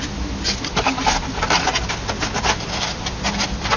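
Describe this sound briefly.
Scattered small clicks, taps and rustles of hands handling foamboard and cardboard parts.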